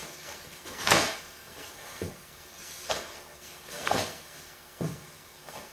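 Five short, sharp slaps and thuds about a second apart from a barefoot karateka's strikes, checks and kicks in a gi while performing a kenpo kata slowly; the loudest comes about a second in.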